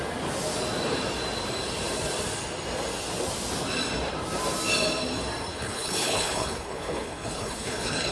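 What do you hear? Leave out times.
Washington Metro 3000-series train at the platform.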